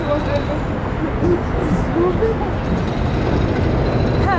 Am Lustgarten, Berlin, Allemagne - Berliner Dom
On the roof of the Berliner Dom, Zoom H6, MS microphone